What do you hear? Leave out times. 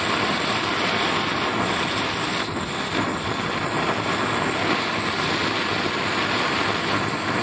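Gas brazing torch burning with a steady rushing flame noise as it heats a copper capillary-tube joint.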